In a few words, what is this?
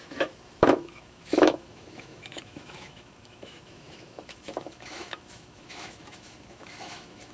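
recoil starter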